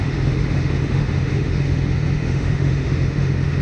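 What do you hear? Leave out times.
BMW S1000R's inline four-cylinder engine idling steadily at a standstill.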